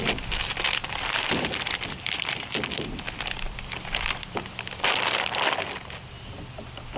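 A small clear plastic hardware bag crinkling and rustling in the hands as mounting bolts are taken out of it, in irregular bursts for several seconds.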